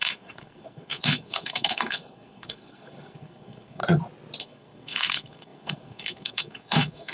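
Computer keyboard keys tapped in short, irregular clusters as short commands are typed.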